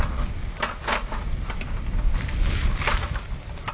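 Aluminium slats of a roll-up camping tabletop clicking and clattering several times as the top is pushed into the table frame's top bar, over a low wind rumble on the microphone.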